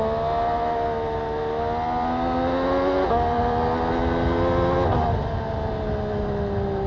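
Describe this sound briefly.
MV Agusta Brutale 800RR's three-cylinder engine running under way, heard from on the bike with no wind noise.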